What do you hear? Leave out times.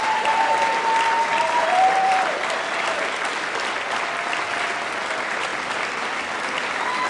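Large theater audience applauding.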